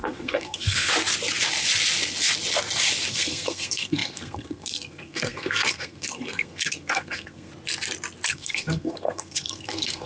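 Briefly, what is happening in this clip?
Close-miked eating of a seafood boil in Cajun sauce.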